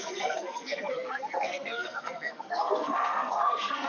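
Indistinct chatter of several people talking at once, with no single clear voice.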